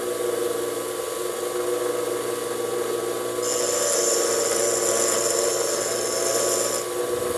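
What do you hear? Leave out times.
Bench grinder running with a steady hum and a faint held whine.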